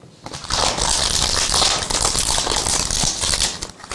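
Foil wrapper of a Panini Prizm basketball trading-card pack crinkling and tearing as it is ripped open by hand. It starts about half a second in and pauses briefly near the end.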